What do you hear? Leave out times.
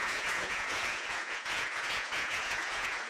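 An audience applauding.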